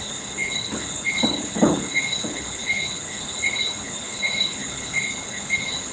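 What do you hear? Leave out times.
Insects chirping.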